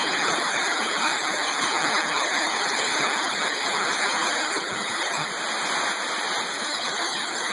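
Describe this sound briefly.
Heavy hailstorm downpour: a dense, steady hiss of rain and hail pelting surfaces, unbroken throughout.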